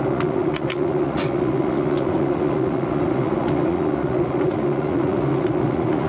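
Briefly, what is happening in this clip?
Steady drone of a Boeing 737-800's cabin in flight, engine and airflow noise with a low hum, heard while the jet descends.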